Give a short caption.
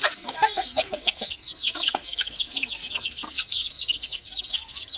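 A brood of chicks peeping constantly in quick, high, falling notes, with a hen clucking lower beneath them.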